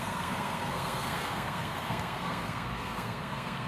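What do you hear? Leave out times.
John Deere 6155R tractor's six-cylinder diesel engine running steadily as it pulls a loaded grain trailer.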